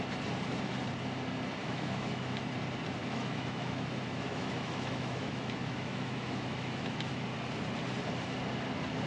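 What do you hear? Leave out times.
A motor vehicle driving steadily, its engine a constant low drone under an even rushing noise.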